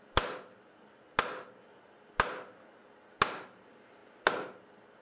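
Hammer blows on a steel pipe driver, six evenly spaced strikes about a second apart, each with a short metallic ring. They are driving a new tapered roller bearing down onto a motorcycle steering stem to seat it.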